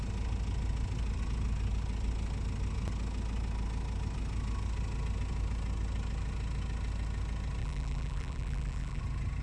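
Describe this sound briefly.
Car engine idling steadily.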